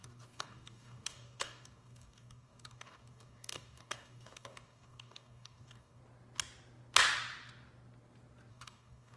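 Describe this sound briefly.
Small flathead screwdriver prying around the edges of an HP 17BII calculator's plastic case: scattered small clicks and scrapes, with four loud snaps as the case halves pop apart.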